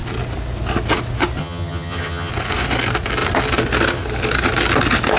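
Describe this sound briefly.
Scissors cutting through a sheet of printed paper in a run of short, uneven snips, with the paper rustling as it is turned between cuts.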